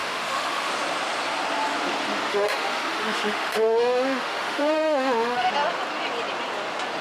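Two sharp clicks from a blitz chess game, a piece set down on the board and the chess clock pressed, a second or so apart near the middle, over a steady rushing background noise.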